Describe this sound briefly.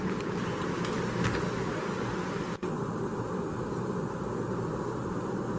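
Steady background noise, a mix of low hum and hiss.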